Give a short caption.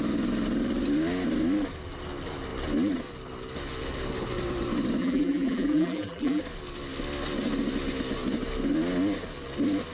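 Dirt bike engine being ridden, its pitch climbing and dropping again and again as the throttle is opened and closed.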